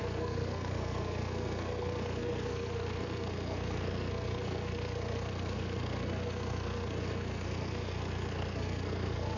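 Stone crusher running without load: a steady engine drone with a faint steady whine over it, no stones being struck.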